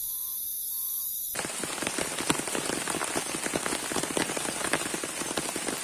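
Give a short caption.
Night insects, probably crickets, chirring steadily in a high pitch.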